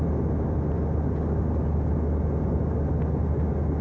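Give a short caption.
Steady jet airliner cabin noise: engines and rushing air heard from inside the passenger cabin, mostly low and even.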